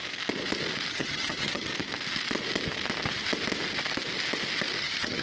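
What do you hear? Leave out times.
Fireworks going off in a dense, continuous barrage.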